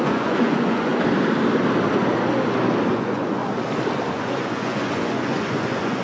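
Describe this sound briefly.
Small waves breaking and washing up the sand, a steady surf hiss, with the chatter of many beachgoers mixed in.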